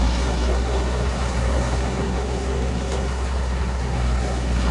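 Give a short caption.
Diesel engine of heavy earthmoving machinery running steadily under load.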